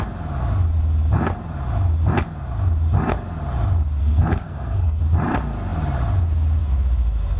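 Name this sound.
car exhaust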